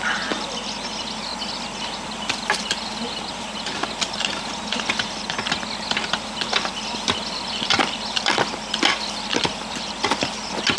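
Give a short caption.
Several hand hoes chopping and scraping into soil while weeding: irregular short strikes.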